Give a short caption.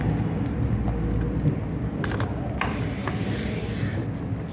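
A sheet of paper being folded and pressed flat by hand on a plastic desk mat: soft rustling and scraping, with a few sharp clicks.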